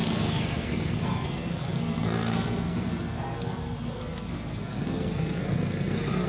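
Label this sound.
vehicle engine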